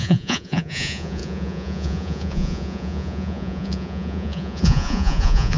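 A few clicks and knocks, then a low steady hum; about five seconds in, a truck's diesel engine starts and runs on with a deep rumble.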